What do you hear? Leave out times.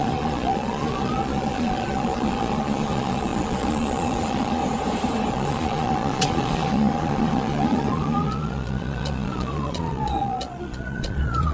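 Ambulance siren wailing, heard from inside the cab over engine and road noise.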